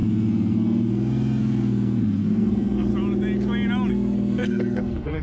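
Lamborghini Huracan's V10 engine idling steadily, left running so the front trunk could be opened. Its note shifts about one and a half seconds in, and it drops away near the end.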